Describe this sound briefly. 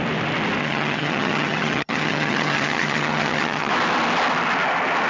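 Loud, steady engine noise from an early four-engine jetliner landing.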